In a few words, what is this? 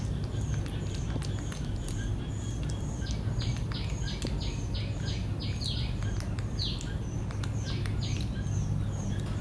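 animal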